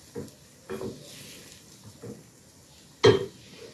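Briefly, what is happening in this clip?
Wooden spoon stirring egg in a coated cooking pot, knocking and scraping against the pot's side and bottom in about six irregular taps.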